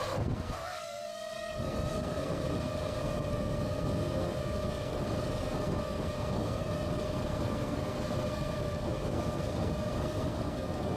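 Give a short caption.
DJI FPV drone's motors and propellers whining steadily at a constant pitch.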